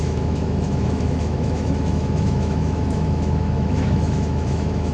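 MAZ-203 city bus under way, heard from inside the cabin: the diesel engine and drivetrain run steadily with a dense low rumble of road noise, and a thin, steady high whine runs through it.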